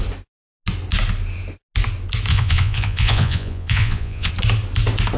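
Typing on a computer keyboard: rapid runs of keystroke clicks as a word is typed into a text box, with two short pauses.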